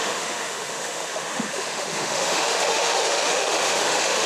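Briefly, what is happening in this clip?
Small waves washing onto a rocky shore.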